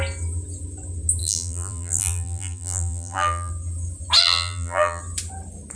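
About five short, yelping animal cries, each rising and falling in pitch, the loudest about four and a half seconds in, with a few sharp clicks between them.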